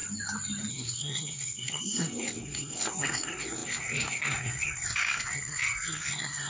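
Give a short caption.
Outdoor ambience: a steady high insect drone with birds chirping now and then.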